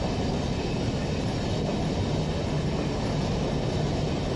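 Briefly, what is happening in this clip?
LHB passenger coaches of an Indian Railways express train rolling slowly past, a steady rumble of wheels on the rails.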